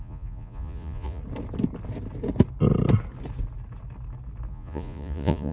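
A folding knife blade scraping and slicing at packing tape on a cardboard box, with scattered small clicks and scrapes, a louder rustle about two and a half seconds in and a sharp click near the end.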